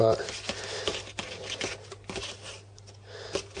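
Insulated hookup wire being handled and moved across a desk: light rustling with scattered soft ticks, over a steady low hum.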